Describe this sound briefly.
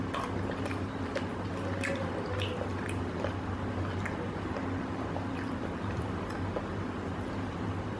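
A person chewing a bite of fried chicken, with many small scattered mouth clicks and smacks, over a steady low hum.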